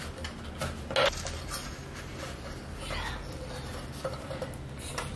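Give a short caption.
Small craft pieces clinking and knocking as they are handled in a wooden tray and on a tabletop: a few scattered sharp knocks.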